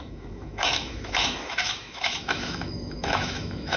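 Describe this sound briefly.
Kitchen knife dicing red chili peppers on a cutting board: irregular sharp knocks of the blade striking the board, about a dozen of them.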